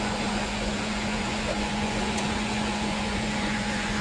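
Steady air-conditioning and ventilation hum inside a Boeing 787 passenger cabin: an even hiss with a steady low tone under it.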